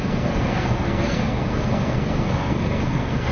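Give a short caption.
Cabin noise inside an MTR Tung Chung Line K-Train car running along the line: a steady, loud rumble of the train on the track.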